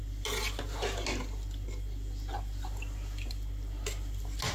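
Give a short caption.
Scattered clinks and scrapes of a spoon against a pot of thick soup being stirred.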